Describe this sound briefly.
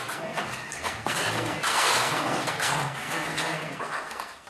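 Dogs growling and scuffling as they tug at a toy in play.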